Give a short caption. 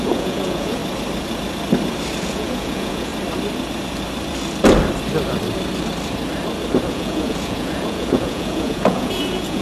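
A passenger van's engine running amid outdoor noise and background voices.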